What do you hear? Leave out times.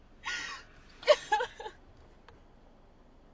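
A woman crying: irregular sobs and sharp gasping breaths, some with her voice breaking through.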